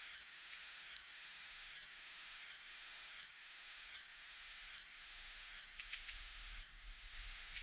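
Red-flanked bluetail calling: a series of about ten short, high single call notes, evenly spaced a little under a second apart, over a steady background hiss.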